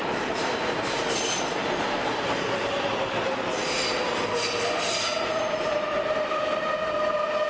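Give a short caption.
Kawasaki R142A subway train running into a station: a loud, steady rumble and rattle of wheels on rail.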